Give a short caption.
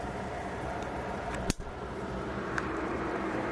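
A pot of vegetable broth simmering on a cooktop, over a steady machine hum.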